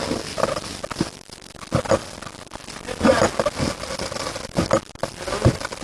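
Footsteps of boots on a hard tiled floor, with rustling and knocking from gear being carried. A handful of sharper knocks land at uneven intervals, roughly one every second or so.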